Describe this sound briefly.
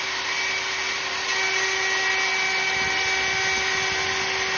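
CNC router spindle milling a lock cutout in an aluminium door profile.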